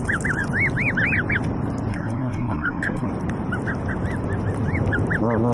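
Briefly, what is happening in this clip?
Canada goose goslings peeping in a steady stream of short, high calls while their parents feed beside them. An adult Canada goose gives several low honking calls among the peeps.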